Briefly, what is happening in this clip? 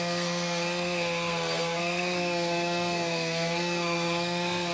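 Chainsaw on a Logosol F2 chainsaw mill running under load, ripping lengthwise through a log: a loud, steady drone, its pitch dipping slightly now and then.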